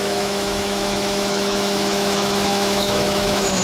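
CNC mill spindle running steadily, a hum of several tones under the hiss of flood coolant spraying, as a number 30 drill cuts a hole in 6061 aluminium. Near the end the spindle's pitch starts to fall as it slows.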